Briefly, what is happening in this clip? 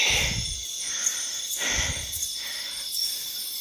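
Night insects, crickets, trilling in a steady high continuous tone.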